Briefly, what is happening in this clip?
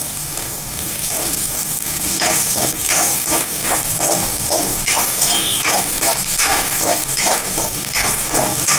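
Chopped onions, green chillies and curry leaves sizzling steadily in hot oil in a kadhai.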